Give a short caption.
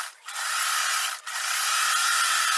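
Electric sewing machine running steadily as it topstitches through the fabric at the base of a waistband.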